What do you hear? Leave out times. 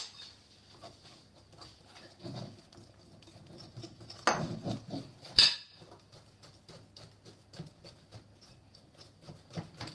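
A utensil stirring thick brownie batter in a glass mixing bowl, scraping and clinking against the glass.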